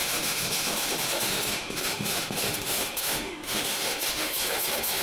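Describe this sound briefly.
A wooden knife scraping excess flour off the crust of a baked round loaf of country bread, in quick, repeated rasping strokes.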